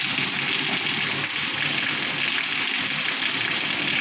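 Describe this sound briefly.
Heavy rain falling on a paved street: a steady, even hiss that holds unchanged throughout.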